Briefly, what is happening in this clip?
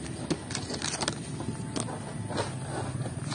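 Plastic toy train track pieces clicking and clattering as they are handled and lifted out of a plastic basket, over a steady low background hum.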